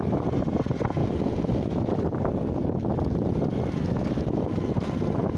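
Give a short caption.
A motorcycle riding along a street, its engine running under a loud, steady rush of wind noise on the microphone.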